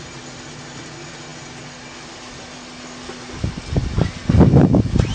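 Steady whooshing hum of a coffee roaster's exhaust blower pushing air and smoke out through a flexible foil duct, with one steady low tone running through it. Loud, irregular rumbling bursts break in over the last couple of seconds.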